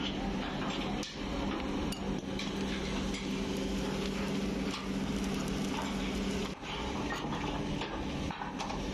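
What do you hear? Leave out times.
Steady factory machinery noise with a low hum, overlaid by frequent sharp metal knocks and clanks as the bolted clamps on a fabric-steaming drum's lid are worked with a hand tool.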